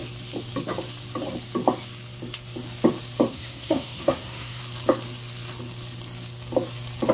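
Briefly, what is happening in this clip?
A wooden spatula scrapes and taps around a non-stick wok as tomatoes, onions, garlic and miso sizzle in hot oil.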